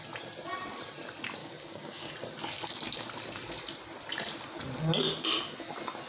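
Liquid running and splashing for a few seconds, followed by a few short clattering bursts.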